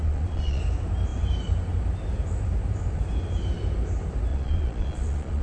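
Steady low rumble of wind buffeting the microphone, with a small bird chirping briefly several times.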